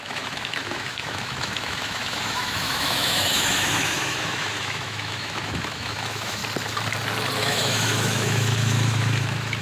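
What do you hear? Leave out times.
Heavy rain falling on a street, with vehicles passing on the wet road.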